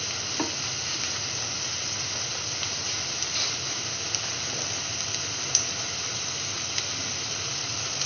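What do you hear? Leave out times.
Split chickpea fritters frying in hot oil in a pan: a steady sizzle with a few sharp crackles of spitting oil.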